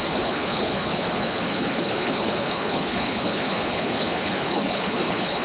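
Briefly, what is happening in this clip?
Insects trilling steadily in a high, fast-pulsing note.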